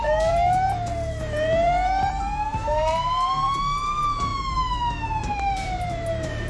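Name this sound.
siren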